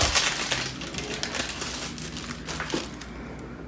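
Crinkling and rustling of a clear plastic packet and paper as die-cut stickers are handled, busiest in the first second and thinning out by about three seconds in.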